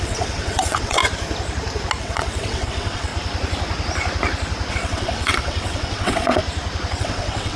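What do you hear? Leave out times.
Wooden spoon knocking and scraping against a clay mortar as papaya salad is scooped out into a clay bowl: a run of irregular sharp knocks and clicks.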